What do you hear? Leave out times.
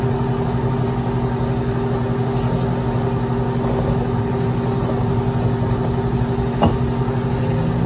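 Steady electrical hum of a kitchen appliance.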